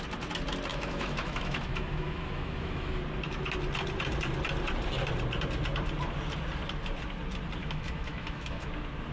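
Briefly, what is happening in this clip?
Sharp metallic clicks and clinks as a KTM Duke shock absorber is worked in a steel spring-compressor jig, coming in quick clusters over a steady low background hum.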